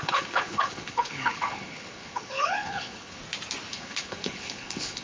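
A white broiler chicken squawking as it is lifted out of a cardboard box: a run of short clucks, then one longer rising-and-falling squawk about midway, with a few sharp knocks near the end.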